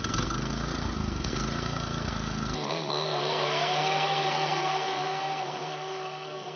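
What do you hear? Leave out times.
Toro commercial lawn mower's engine running.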